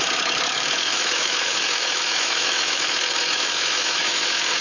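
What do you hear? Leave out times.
Stihl TS 350 Super two-stroke cut-off saw being pull-started: the first pull fires only briefly.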